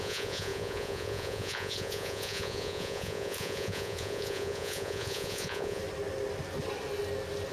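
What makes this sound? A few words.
hand tools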